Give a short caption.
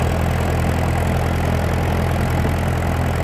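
David Brown 25D tractor's four-cylinder diesel engine running steadily while the tractor drives along the road, heard from the driver's seat close to the upright exhaust stack.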